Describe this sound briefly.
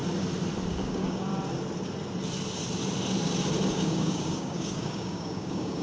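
Steady drone of a scrap-rubber cutting machine running.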